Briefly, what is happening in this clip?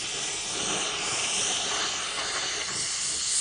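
Gas torch flame hissing steadily against a cast-iron bearing cap as it melts the old babbitt lining out of a steam engine main bearing.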